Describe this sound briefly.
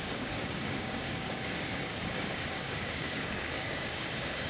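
Vehicle on the move along a road: an engine running steadily under a constant rush of wind and road noise, with a faint steady whine on top.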